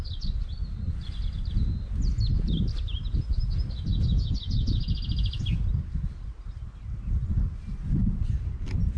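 A songbird singing several quick, high trilled phrases, stopping about five and a half seconds in, over a steady low rumble.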